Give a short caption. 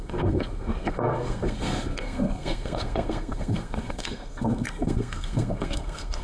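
Close-miked handling of crumbly stick snacks.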